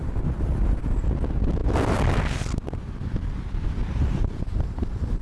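Wind buffeting the microphone over the steady low rumble of traffic on a highway, with a brief louder rush of hiss about one and a half seconds in.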